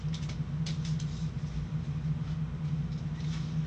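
Football trading cards flipped through quickly in gloved hands: scattered faint flicks and slides of card on card, over a steady low hum.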